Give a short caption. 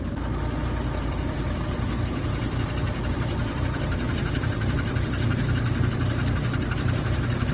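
Engine and belt-driven machinery of a tube-well boring rig running steadily.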